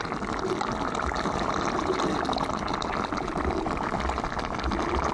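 Fish-stew gravy simmering in a pot, a steady fine crackle of small bubbles, as a ladle scoops up gravy and pours it back in.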